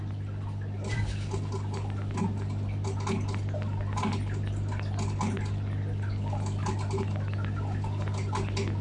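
Aquarium equipment humming steadily, with irregular small water drips and clicks starting about a second in.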